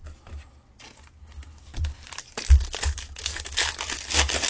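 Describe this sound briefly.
A trading-card pack wrapper being torn open and crinkled.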